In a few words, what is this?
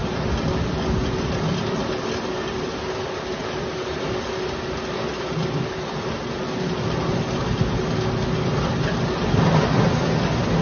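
threshing machine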